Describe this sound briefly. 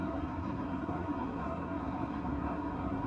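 Cabin sound of an Airbus A320 in its initial climb: a steady jet-engine drone with many held fan tones over a dense rush of airflow.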